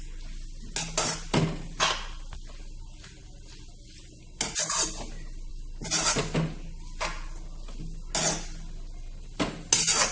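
Steel spoon scraping and clinking against a metal kadai while stirring a leafy vegetable stir-fry, in irregular strokes a second or two apart.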